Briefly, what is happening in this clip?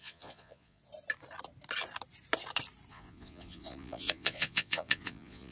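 Steel ladle clicking and scraping against a metal cooking pot as vermicelli is stirred in boiling water.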